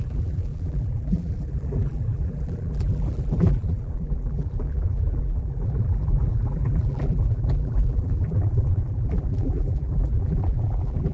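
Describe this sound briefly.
Car driving slowly on a gravel road, heard from inside the cabin: a steady low rumble of tyres and road, with scattered small clicks and knocks from the gravel.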